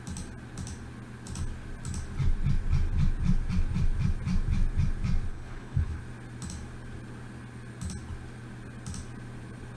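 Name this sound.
computer keyboard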